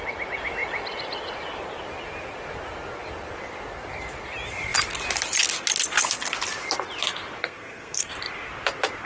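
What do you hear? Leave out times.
Scoped rifle being handled: a run of sharp clicks and rattles.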